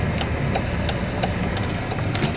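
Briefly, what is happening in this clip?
Car engine running low and steady, heard from inside the cab, with faint ticking clicks spread through it.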